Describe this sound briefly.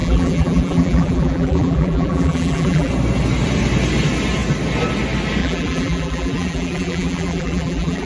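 Frick circular sawmill running on its Caterpillar engine power unit, a loud, steady mechanical drone with no log in the cut.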